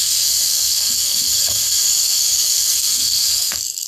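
Tiny electric motor of a Think Gizmos Gyro Zoomer mini RC helicopter running with a steady high whirring hiss and a few faint clicks, cutting off about three and a half seconds in. The owner thinks its gear is split and slipping on the motor shaft, so the motor spins while the rotor doesn't.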